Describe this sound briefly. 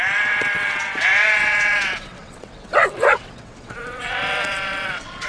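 Sheep bleating.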